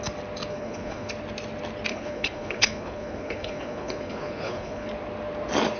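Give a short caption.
Close-up mouth sounds of a man eating rice and fried fish by hand: chewing, wet lip smacks and small clicks.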